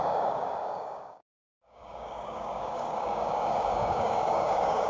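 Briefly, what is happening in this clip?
A small home-made furnace running at full heat, with a steady rushing noise from its firing.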